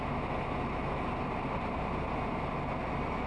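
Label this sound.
backup alarm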